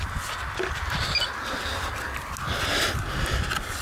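A few faint clicks from a LiPo battery and its lead being handled close to the microphone, over a low rumble of wind on the microphone.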